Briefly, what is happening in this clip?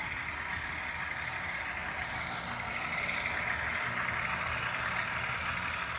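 HO scale model freight train running on the layout.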